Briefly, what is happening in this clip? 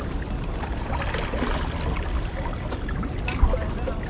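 Seawater lapping and washing against shoreline rocks, with a few scattered light clicks.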